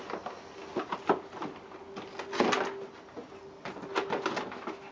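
Cardboard packaging being handled: the inner box slid out and its flaps unfolded, with scattered knocks, scrapes and rustles. Under it runs a steady hum from a loud household boiler.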